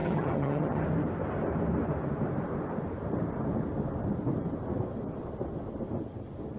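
A thunder clap rumbling and slowly dying away, loudest at the start.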